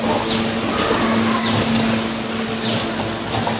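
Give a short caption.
Scissors cutting through folded cotton blouse fabric in short snips.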